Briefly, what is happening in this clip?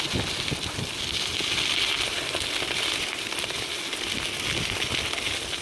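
Dog scooter wheels rolling over a gravel track, a steady dense crackle of small stones with the dogs' paws on the gravel.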